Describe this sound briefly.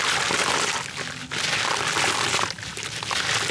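Water sloshing, pouring and trickling as hands squeeze, crumble and swish soaked red dirt blocks in a basin of water, with the level rising and falling as the hands move.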